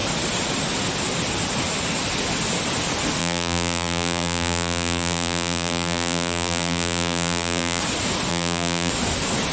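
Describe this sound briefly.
Waterfall: a steady rush of falling water.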